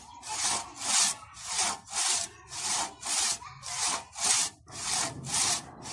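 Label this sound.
crosscut saw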